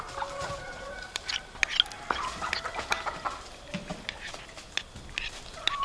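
Chickens clucking in short calls, with a spoon clicking against the side of a bowl as a sauce is stirred.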